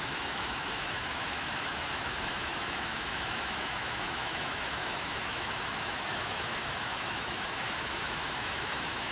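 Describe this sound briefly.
Steady rain falling at night: an even, unbroken hiss of rain on surfaces.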